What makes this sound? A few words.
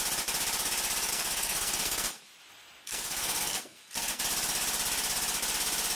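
machine gun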